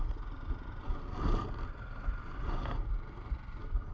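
Uneven low rumble of wind and movement on a body-worn camera's microphone outdoors.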